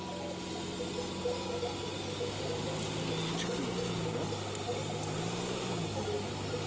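Land Rover Discovery 5 engine running as the SUV crawls off-road, its note rising and falling a few times with the throttle.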